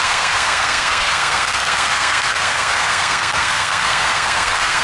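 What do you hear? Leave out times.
Steady crackling hiss, even in level throughout, with fine faint ticks scattered through it and no distinct calls or splashes standing out.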